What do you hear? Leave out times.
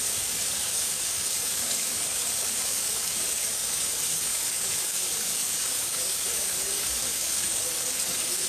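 Steady rushing, hissing noise at a constant level, with faint voices murmuring underneath.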